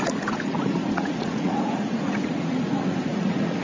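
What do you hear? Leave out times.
Shallow water sloshing and trickling as a hand reaches into it, with a few brief splashes.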